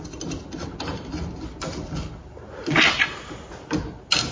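Wing-upright mounting screws being set lightly by hand: small metallic clicks and rattles as the bare metal upright is held against the trunk deck and the screws are turned in, with one louder brief scrape about three seconds in and two more near the end.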